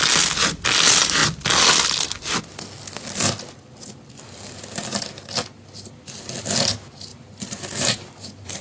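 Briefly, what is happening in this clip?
Slime being stretched, squeezed and pressed by hand.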